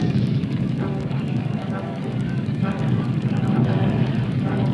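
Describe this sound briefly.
Rumble and crackle left after an explosive cannon charge blows a truck over in a film stunt.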